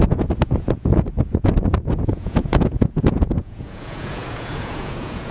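Strong wind buffeting the camcorder microphone in rough, irregular gusts. About three and a half seconds in it gives way abruptly to a steady hiss of heavy storm surf and wind.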